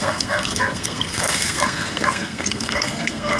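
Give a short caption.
A rooster crowing faintly.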